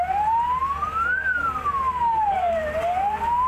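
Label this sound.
siren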